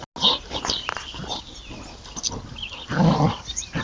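Two dogs play-fighting, with a few brief dog vocalizations, the loudest about three seconds in.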